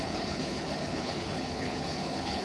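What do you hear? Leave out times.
Nagoya Municipal Subway Higashiyama Line N1000-series train running, heard from inside the car: a steady low noise of wheels and traction motors with no distinct clicks or changes.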